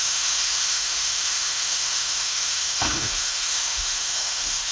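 Ribeye steaks and butter sizzling in a hot cast iron skillet: a steady high hiss, with a soft knock about three seconds in.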